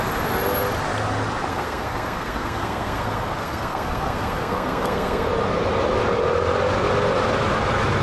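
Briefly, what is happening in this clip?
Street traffic.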